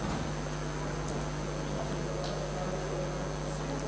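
Steady electrical hum and hiss from a lecture hall's sound system, with a faint knock about a third of a second in and a couple of faint clicks.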